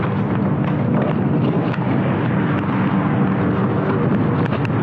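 Steady muffled rustling and rumbling with scattered clicks: handling noise on a hidden camera's microphone as it is carried and jostled.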